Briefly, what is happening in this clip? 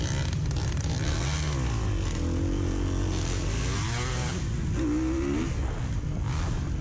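Dirt bike engine heard from on board, revving up and down again and again as the rider accelerates and backs off through the turns, under a steady rush of noise.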